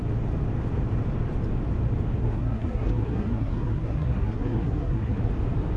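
Steady in-cabin drone of a SsangYong Rexton SUV cruising at about 160 km/h: a deep, constant rumble of engine and tyres with rushing wind noise over it.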